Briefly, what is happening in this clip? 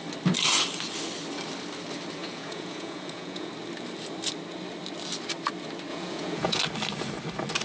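Puukko knife slicing an onion held in the hand.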